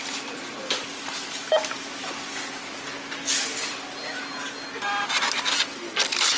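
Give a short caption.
Self-checkout kiosk at work.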